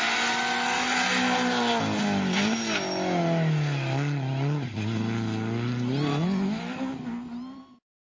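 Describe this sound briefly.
Renault Clio rally car engine revving hard at racing speed, its pitch repeatedly climbing and dropping as it shifts gear and brakes for corners. The sound changes abruptly a few times as one pass gives way to another.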